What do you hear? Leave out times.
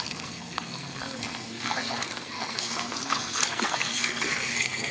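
Water trickling and sloshing around the legs of a person wading through shallow muddy water, with a faint steady low hum underneath.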